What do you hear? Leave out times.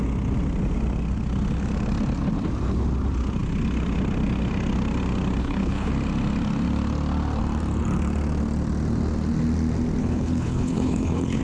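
Briggs & Stratton LO206 single-cylinder four-stroke kart engines running at racing speed, close together, with the pitch rising and falling as the karts speed up and slow through the corners.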